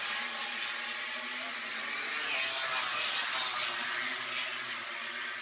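MotoGP racing motorcycles' four-cylinder engines at high revs as they go by on the straight, their pitch falling as they pass.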